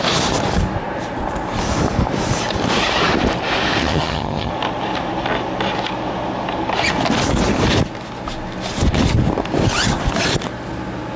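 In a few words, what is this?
cloth rubbing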